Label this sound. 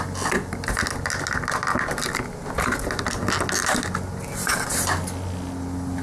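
action figure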